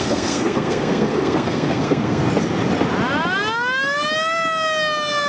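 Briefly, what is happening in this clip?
Rail track machine DR73250 running along the line with steady rail noise.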